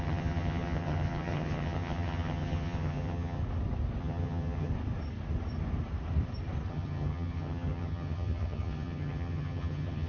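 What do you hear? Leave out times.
Engines of slow, jammed motorbike and truck traffic heard from a motorbike in the midst of it.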